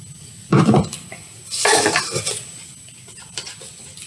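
A plastic paint bottle set down on a wooden table with a sharp knock a little under a second in, followed about a second later by a softer clatter as a paintbrush is picked up and dabbed into paint on a plastic lid.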